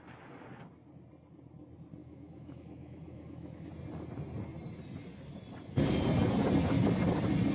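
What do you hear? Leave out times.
A fishing boat's diesel engine running steadily with a low drone.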